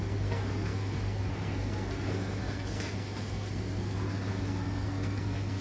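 Steady low hum of a supermarket's cooling equipment, with faint voices of other shoppers.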